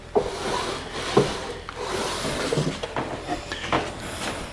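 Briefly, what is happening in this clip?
Wooden drawer being worked in and out of its opening, wood rubbing on wood as its fit is tested.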